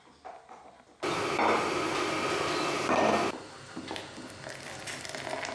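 Coffee being made with an AeroPress: knocks and clinks of the brewer and mug, the loudest about one and a half seconds in and about three seconds in, over a stretch of steady rushing noise between them. Quieter scattered clicks follow.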